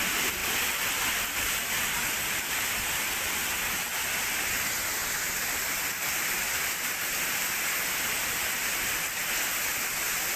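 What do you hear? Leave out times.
Heavy rain pouring onto an asphalt street and pavement, a loud steady hiss of countless drops hitting the wet ground.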